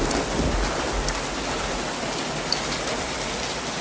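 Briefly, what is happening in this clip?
Thunder rolling over steady heavy rain.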